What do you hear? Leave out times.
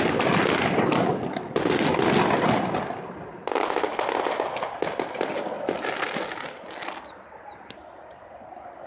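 Fireworks going off in a rapid barrage of sharp bangs and dense crackling.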